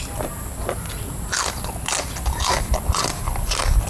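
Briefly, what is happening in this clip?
A person chewing crunchy food close to the microphone.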